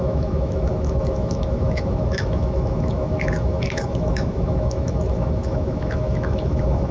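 Chihuahua puppy chewing kibble gently: faint, scattered crunches, most of them through the middle, over a low steady room hum.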